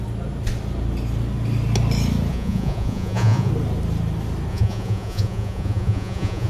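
Metal spoon and fork clinking against a plate a few times during eating, one clink ringing briefly near the end. Under it runs a steady low engine rumble that swells about two and three and a half seconds in.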